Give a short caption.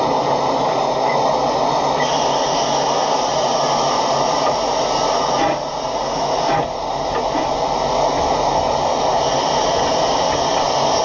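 SECR H Class 0-4-4 tank steam locomotive running along the line, a steady noise of the engine and wheels heard from on the locomotive.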